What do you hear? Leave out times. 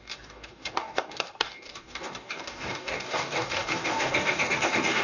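Ricoma embroidery machine stitching at speed, a dense, fast run of needle strokes tacking down chunky chenille yarn.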